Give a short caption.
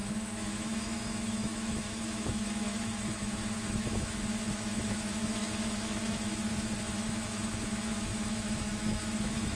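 Multirotor camera drone hovering.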